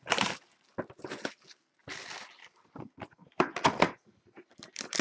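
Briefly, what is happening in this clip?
A cardboard trading-card hobby box being opened and its packs handled: irregular crackling, rustling and sharp clicks of cardboard and wrapping.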